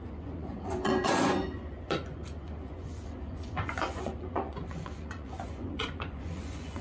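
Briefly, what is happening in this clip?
A stainless steel plate and a wooden chopping board being handled and set down on a kitchen counter: a few short clinks and knocks.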